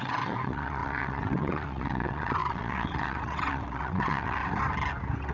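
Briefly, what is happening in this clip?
A large flock of demoiselle cranes calling, many overlapping calls at once.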